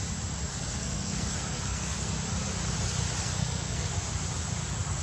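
Steady outdoor background noise: a low rumble under an even hiss, with a faint steady high whine and no distinct events.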